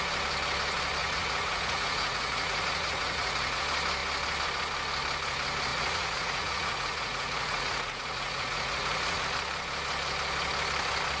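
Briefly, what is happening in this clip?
The Caterpillar diesel engine of a 2001 Freightliner FL80 medium-duty truck running steadily as the truck drives at low speed.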